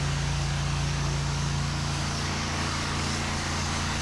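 Pressure washer running steadily: an even engine hum under the hiss of water spraying.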